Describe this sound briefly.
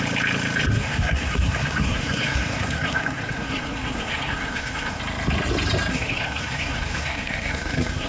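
Kubota compact tractor's diesel engine running steadily as the tractor drives off through snow, growing fainter as it moves away. A brief loud rush of noise opens the sound, and a few faint knocks and clicks come through the hum.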